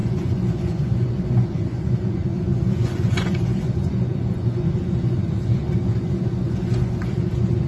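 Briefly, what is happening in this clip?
Steady low machine hum, a constant tone over a rumble.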